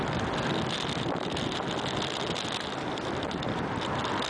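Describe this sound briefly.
Steady rushing wind on the microphone and rolling noise of a bicycle riding along a paved trail, with occasional light knocks and rattles from bumps in the path.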